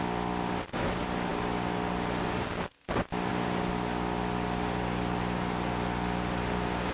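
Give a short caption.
An FPV aircraft's electric motor and propeller humming steadily in flight, heard through the aircraft's own onboard audio.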